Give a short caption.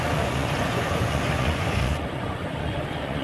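Medu vadas sizzling as they deep-fry in a large kadai of hot oil, a steady hiss over a louder, continuous low rumble.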